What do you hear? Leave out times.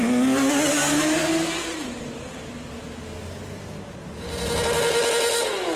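Sport motorcycle accelerating hard.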